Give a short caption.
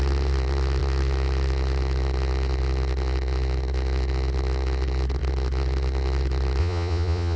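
Motorcycle engine running at steady cruising revs, holding one low note, with wind rushing over the microphone.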